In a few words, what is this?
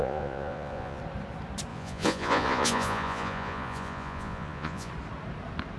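tennis racket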